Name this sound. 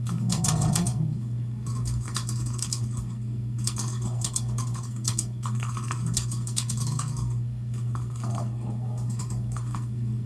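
computer keyboard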